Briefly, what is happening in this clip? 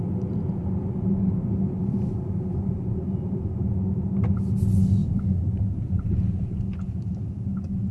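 Cabin road and tyre rumble in a Volkswagen ID.4 GTX electric SUV slowing down from motorway speed: a steady low rumble that gradually gets quieter.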